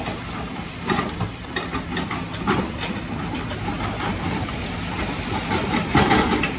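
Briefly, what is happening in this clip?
Rock and dirt sliding out of a tipped dump truck bed: a continuous rushing hiss broken by many sharp clattering knocks of stones.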